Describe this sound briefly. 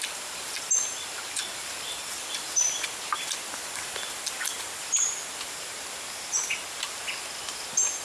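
Close-up chewing and lip-smacking from someone eating pork ribs by hand.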